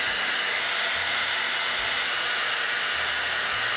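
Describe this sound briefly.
Hand-held hair dryer running at a steady, loud blow, with a faint even whine from its motor.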